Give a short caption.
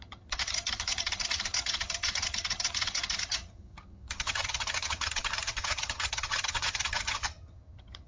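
Fast typing on IBM capacitive buckling-spring keyboards, very clicky, in four bursts with short pauses between them. The bursts alternate between an IBM Model F XT and the IBM 5155 portable's keyboard, whose clicks sound much the same but noticeably lower in pitch.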